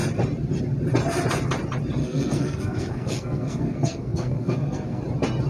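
Passenger train running at speed, heard from an open carriage doorway: a steady low rumble of wheels on the track, with scattered short clicks.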